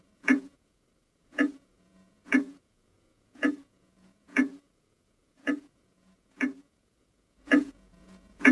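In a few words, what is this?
clock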